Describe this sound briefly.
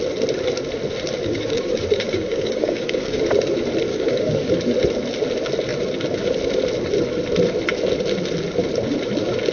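Underwater noise picked up by a diving camera in its housing.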